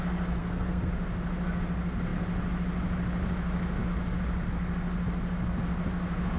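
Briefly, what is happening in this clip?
Heavy tow truck's diesel engine running at a steady speed: a constant low drone with an even rushing noise over it.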